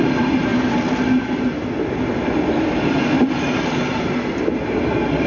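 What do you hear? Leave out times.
DB class 182 (Siemens Taurus) electric locomotive pulling away past.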